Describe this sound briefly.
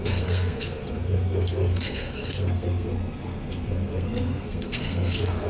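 Old hand-held vegetable peeler scraping the tough ridged skin off a ridge gourd (peerkangai) in a few short strokes; the peeler is old and the peeling is hard going. A low pulsing hum runs underneath.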